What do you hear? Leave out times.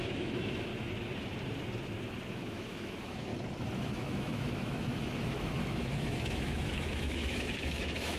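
PDQ ProTouch Tandem automatic car wash spraying water onto the car, heard from inside the cabin. A rushing spray builds.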